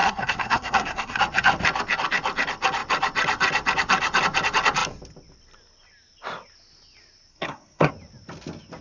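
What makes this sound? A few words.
metal file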